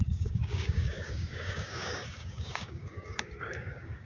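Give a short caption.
Wind buffeting a phone microphone in an open field, a gusty low rumble, with a few short falling calls in the background.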